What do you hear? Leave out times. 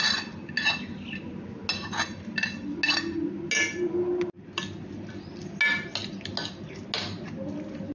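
A steel spoon clinking and scraping against a stainless steel pan while stirring thick chutney. The clinks are sharp and irregular, coming in quick runs, over a steady low hum.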